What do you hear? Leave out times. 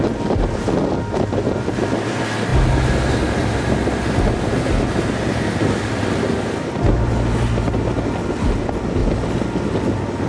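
Wind buffeting the microphone over the rush and splash of water along the hull of a small inflatable motorboat under way.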